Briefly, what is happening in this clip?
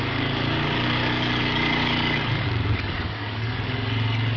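Small vehicle engine idling.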